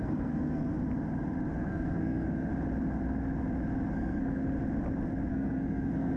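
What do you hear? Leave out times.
Yamaha MT-07's 689 cc parallel-twin engine running steadily while riding at road speed, its pitch wavering a little with small throttle changes, over a steady rush of wind noise.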